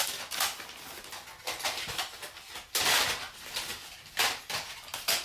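Irregular knocks and clatter of small objects being handled and set down on a table, with one louder, longer clatter about three seconds in.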